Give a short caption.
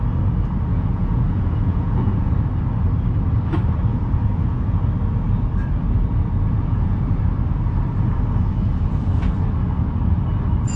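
VIRM double-deck electric train running steadily, heard from inside the driver's cab: a continuous low rumble with a few sharp clicks.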